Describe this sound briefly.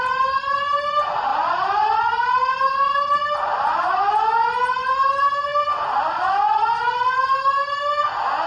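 Simplex 4100U voice-evacuation fire alarm speakers sounding a whoop tone.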